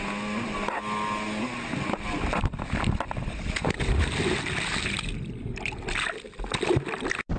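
Small inflatable boat's outboard motor running steadily, then about two seconds in a crash into the sea with splashing and muffled, churning water sounds as the microphone goes under. Near the end the sound cuts abruptly to a steady rushing noise.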